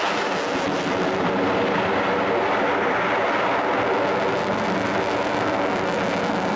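F-16 fighter's Pratt & Whitney F100 turbofan at high power as the jet climbs away, a loud, steady rushing roar of jet noise.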